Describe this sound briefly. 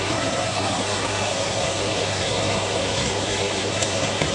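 Steady hum and even rushing noise of a kitchen extractor fan running over a pan on a gas hob.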